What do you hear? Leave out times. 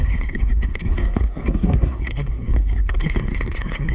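Loud wind rush buffeting an action camera's microphone during a fast mountain-bike descent on a dirt singletrack, with constant small knocks and rattles from the bike jolting over rough ground.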